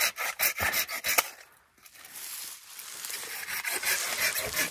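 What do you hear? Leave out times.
Hand pruning saw cutting through a low pine branch at the trunk, in quick back-and-forth strokes.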